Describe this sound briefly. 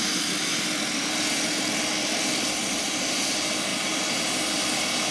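Radio-controlled scale model SA-315B Lama helicopter running, with a steady high engine whine over the rotor noise.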